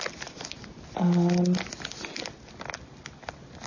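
Small plastic zip-lock bag of beads crinkling faintly as it is handled, with a short, steady hummed "mmm" from a woman's voice about a second in.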